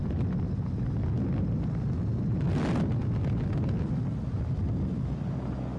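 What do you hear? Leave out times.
The de Havilland DH-83 Fox Moth's engine and propeller running steadily at climb power in a go-around, heard from the open cockpit with wind rushing past.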